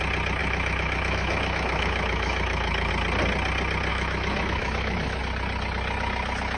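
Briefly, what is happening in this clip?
John Deere compact tractor's diesel engine running steadily at idle.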